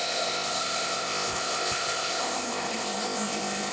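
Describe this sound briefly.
A loud electric motor running steadily, its pitch stepping slightly a few times as if its load changes.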